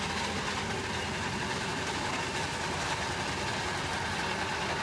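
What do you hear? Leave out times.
Fairmont M19 rail speeder's single-cylinder two-stroke engine running steadily under way, with its wheels rolling on the rails.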